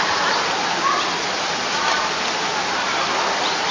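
Steady outdoor background noise with faint, distant voices of a crowd now and then.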